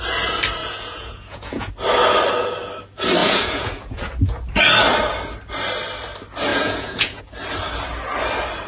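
A man breathing hard through a series of forceful breaths while flexing through bodybuilding poses, about eight breaths, the loudest about three and a half seconds in.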